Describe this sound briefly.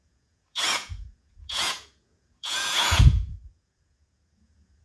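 Parkside PBSPA 12 A1 12 V cordless drill-driver run in short trigger bursts: four brief runs.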